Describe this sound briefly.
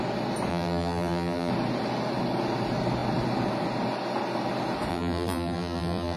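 A knife blade cutting and scraping along the seam of a plastic battery case, against a steady background noise.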